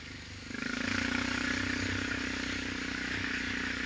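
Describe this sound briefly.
An ATV's single-cylinder engine running under way, heard from on board the quad. The engine note holds steady.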